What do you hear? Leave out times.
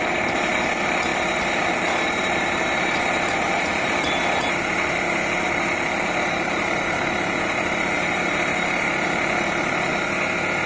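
Steady drone of running machinery, with a few constant high tones and no strikes or clanks.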